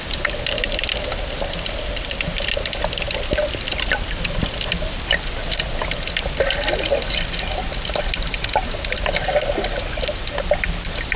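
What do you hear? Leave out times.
Underwater ambience heard through a submerged camera: a low rumble of moving water dotted with many irregular sharp clicks and crackles.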